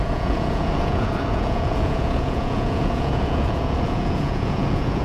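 Royal Enfield Himalayan 450's single-cylinder engine running steadily while the motorcycle rides over a rough dirt road, mixed with road rumble and wind noise on a helmet-mounted microphone.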